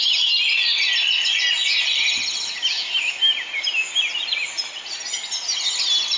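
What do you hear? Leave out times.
A dense chorus of many small birds chirping and twittering without a break, a birdsong ambience recording.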